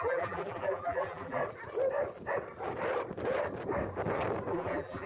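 A dog whining and yelping in short, repeated high cries, a few a second.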